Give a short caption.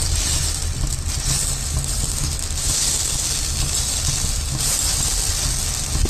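Wheat-flour chilla batter sizzling steadily on a hot iron tawa as it is poured and spread with a steel ladle.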